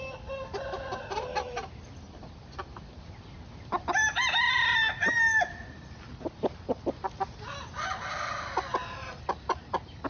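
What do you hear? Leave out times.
Roosters crowing again and again.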